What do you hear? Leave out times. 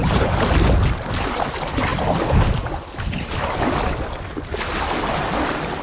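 Water rushing and splashing around a kayak carried along by a fast river current.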